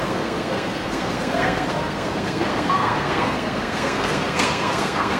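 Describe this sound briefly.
Busy railway platform ambience: a steady din with scattered voices.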